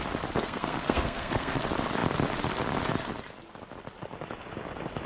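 Heavy rain falling steadily, a dense hiss of many close drop hits; it eases for about a second a little past the middle, then picks back up.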